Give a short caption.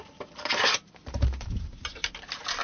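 Irregular clicks, taps and knocks of electrical cords, plastic plugs and a small hand tool being handled on a wooden workbench and plugged into a cabinet.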